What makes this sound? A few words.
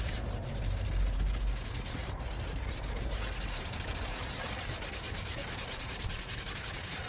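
wipe on leather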